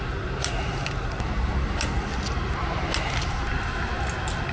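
Open-air ambience with a steady low wind rumble on the microphone, broken by three sharp clicks about a second apart.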